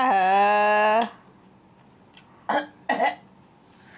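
A woman's drawn-out wailing cry, just over a second long, as she reacts to the sourness of a sauce-dipped lime piece in her mouth. Two short coughs follow about half a second apart.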